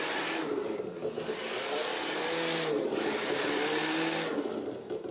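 RC drift car's electric motor and drivetrain whirring as it speeds up and slows, with tyre hiss on a hard floor. The sound dips briefly about half a second in and again about two and a half seconds in as the throttle is let off, then falls away near the end.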